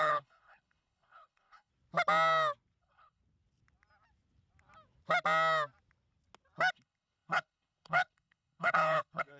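Goose calls blown close by: loud honks, one at the start and one about one and a half seconds in, a longer one about four and a half seconds in, then a run of quicker clucks near the end. Fainter honks of geese sound between them.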